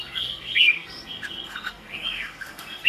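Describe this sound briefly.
Caged pied red-whiskered bulbuls chirping and calling: a near-continuous run of short, quick, overlapping notes with sharp clicky accents.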